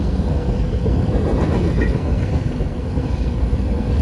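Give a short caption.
Freight train cars rolling past close by, their steel wheels running on the rails.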